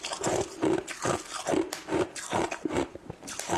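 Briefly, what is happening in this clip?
Hard ice chunks being bitten and chewed close to the microphone.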